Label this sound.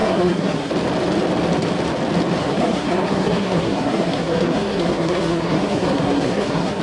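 rain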